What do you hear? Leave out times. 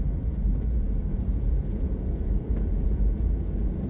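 Steady low rumble of a car driving along a road, engine and tyre noise running evenly with a faint steady hum.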